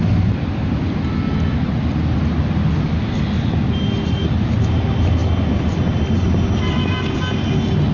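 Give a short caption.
Busy road traffic: a steady rumble of passing engines.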